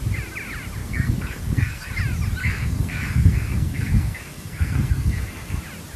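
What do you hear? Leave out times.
Birds singing in quick runs of short, falling chirps, over wind gusting on the microphone.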